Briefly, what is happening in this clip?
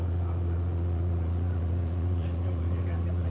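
Cummins diesel engine of a Volvo Olympian double-decker bus, heard from the upper deck as the bus drives.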